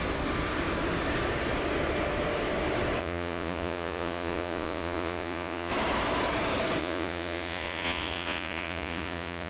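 Indian Railways passenger train rolling along the platform as it pulls in, a loud steady rumble of coaches on the rails that eases near the end.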